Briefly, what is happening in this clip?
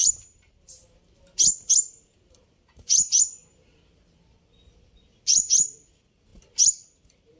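Male purple-throated sunbird ('kolibri ninja') giving sharp, high chirps that sweep downward, often in quick pairs, about a dozen in all.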